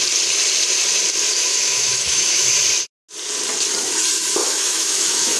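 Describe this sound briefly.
Spice masala and boiled black chickpeas sizzling steadily in ghee in a pot as they are fried and stirred.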